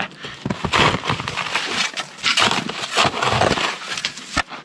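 Crunching and scraping in packed snow as a small plastic snow shovel digs, in a series of uneven strokes with a few sharper hits.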